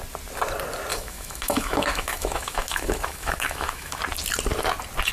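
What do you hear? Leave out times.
Close-miked eating sounds: chewing and lip smacking over mouthfuls of hand-eaten rice and chicken, with many small wet clicks throughout.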